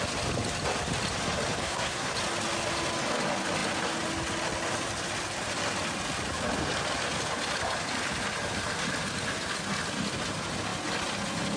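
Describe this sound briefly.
Tractor-mounted Seppi Miniforst shredder at work, its rotor chewing through branches and pruning debris with a dense, steady noise full of small knocks, over the tractor engine's running hum.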